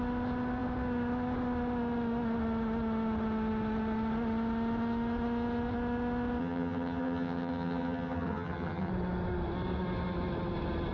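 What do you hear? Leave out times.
Onboard sound of a racing kart's engine under hard acceleration.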